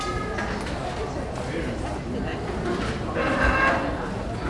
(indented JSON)
{
  "title": "nagano expy, highway restaurant",
  "date": "2010-07-25 16:27:00",
  "description": "inside a crowded highway restaurant at noon on a sunday - anouncements of the cook and waiters\ninternational city scapes and social ambiences",
  "latitude": "36.20",
  "longitude": "137.93",
  "altitude": "610",
  "timezone": "Asia/Tokyo"
}